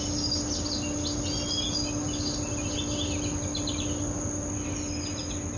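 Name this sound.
songbird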